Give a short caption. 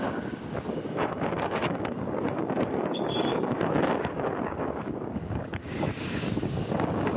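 Wind buffeting the microphone of a moving motorcycle, a loud continuous rush with the bike's engine and road noise underneath.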